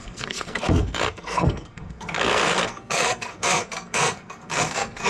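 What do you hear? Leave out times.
A handheld electric drum drain snake: a run of knocks and clicks as it is handled and set into the drain.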